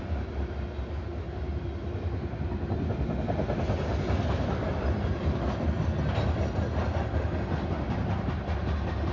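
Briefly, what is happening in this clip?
Freight train of covered hopper cars hauling grain rolling past, its steel wheels clacking over the rail joints.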